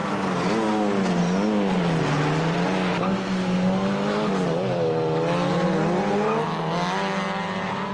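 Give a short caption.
Renault 5 GT Turbo's tuned 1.4-litre turbocharged four-cylinder engine, pushed to about 220 hp, at racing speed on a circuit. It revs up and drops back again and again as it runs through the gears, heard from trackside.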